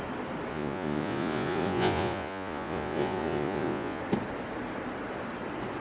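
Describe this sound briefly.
A few sharp knocks over a steady background hiss.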